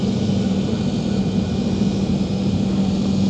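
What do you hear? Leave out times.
Steady low hum under an even hiss of background noise.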